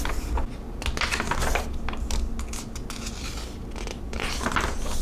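Magazine pages being turned by hand, a run of faint, irregular paper rustles and swishes.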